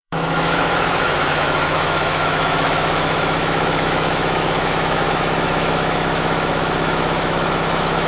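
Western Star log truck's diesel engine running at a steady pitch, heard from inside the cab while the truck is under way.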